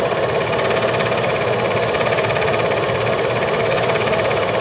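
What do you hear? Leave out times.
8mm film projector running: a steady mechanical whirr that does not change, even when the picture cuts from birds on the sand to the open sea.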